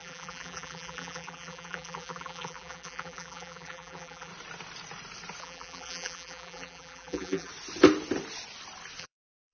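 Thick blended turmeric-and-ginger pulp pouring from a blender jug and trickling through a plastic coarse strainer into a jug, a steady wet sloshing. A sharp knock about seven and a half seconds in is the loudest sound, and the sound cuts out briefly just before the end.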